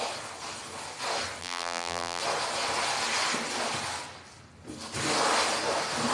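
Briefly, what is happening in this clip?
Plastering float rubbed in circles over fresh fine finishing plaster on a wall, a scratchy rubbing hiss in long strokes broken by a few short pauses.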